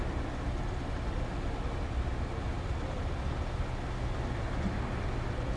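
Steady low rumble of mobile cranes' truck diesel engines running to power a lift.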